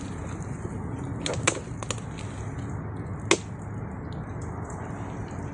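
A hand digging and groping in wet mangrove mud inside a mud crab burrow: a steady low rumble of handling noise with a few sharp snaps, the loudest about three and a half seconds in.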